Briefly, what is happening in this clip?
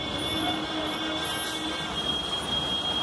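Traffic noise of buses moving through a crowded bus stand: engines running under a dense, steady din.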